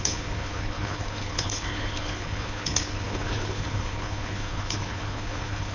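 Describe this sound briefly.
A handful of faint computer mouse clicks, some in quick pairs, spread over near-silent room tone with a faint steady hum.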